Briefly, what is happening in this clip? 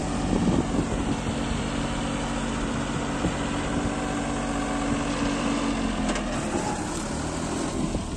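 Diesel engine of a John Deere 5530 tractor running a Dasmesh 912 tractor-mounted combine harvester, running steadily with the harvester's machinery turning.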